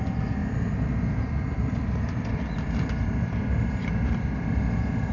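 Cats crunching dry kibble, a few sparse crisp clicks, over a steady low outdoor rumble.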